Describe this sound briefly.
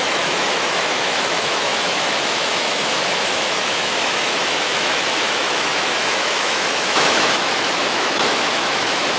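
Victoria Falls: a dense, steady rush of falling water.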